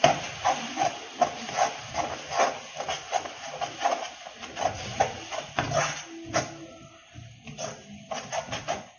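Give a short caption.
Slotted metal spatula scraping and knocking against a metal kadai as a thick masala is stirred and fried. The frying sizzles underneath.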